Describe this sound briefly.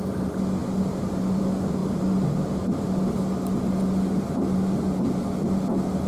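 Interior running noise of a South Western Railway Class 444 Desiro electric multiple unit travelling at speed: a steady hum over a rumble from the wheels and track, with a few short clicks.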